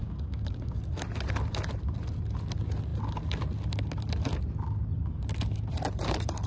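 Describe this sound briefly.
Irregular crackling clicks of in-shell peanuts knocking together and rattling in a thin plastic tray as a squirrel grabs at them and tips the tray, over a steady low hum.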